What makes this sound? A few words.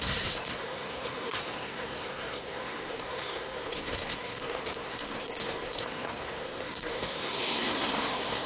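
cordless drill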